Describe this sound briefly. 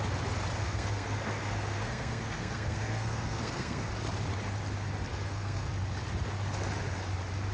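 A large motor yacht's engines drone steadily as it runs away through choppy sea.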